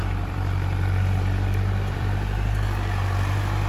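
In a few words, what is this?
tractor engine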